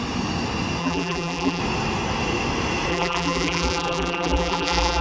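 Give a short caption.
ŽSSK class 361 electric locomotive and its passenger train rolling in, a steady hum and rumble with a faint high whine that grows gradually louder as it nears.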